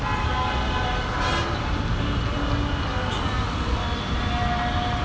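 Road traffic noise with a steady low rumble, and a vehicle horn sounding one long, flat note near the end.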